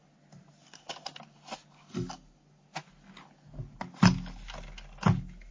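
Handling noise from plastic toy RC cars: scattered light clicks and knocks as the cars are turned over and moved about on a wooden desk, with two louder thumps about four and five seconds in as a car is set down.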